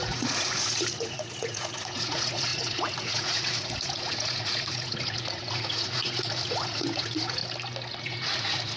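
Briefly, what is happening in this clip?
Water trickling and splashing steadily in a small turtle pond, with a constant low hum underneath.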